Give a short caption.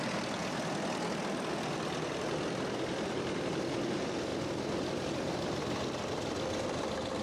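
Engines of old farm tractors running steadily as several drive past one after another, the engine note shifting as each one goes by.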